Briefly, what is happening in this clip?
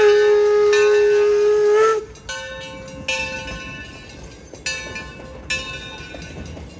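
Steam whistle of the 0-6-4T Torch Lake locomotive: a short toot.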